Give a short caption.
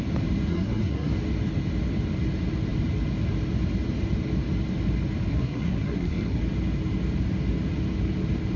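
Steady jet engine and airflow rumble inside the cabin of a Boeing 737 airliner on approach to land.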